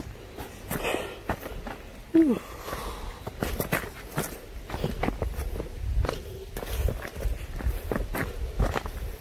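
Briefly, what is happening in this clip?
Footsteps of a person walking down a dirt trail and its timber steps, a steady run of short scuffs and thuds.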